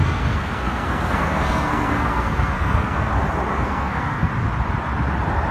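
Street traffic noise with a heavy, steady low rumble.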